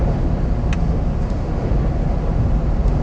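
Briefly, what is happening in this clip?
Steady low rumble of wind noise outdoors under a tornadic storm.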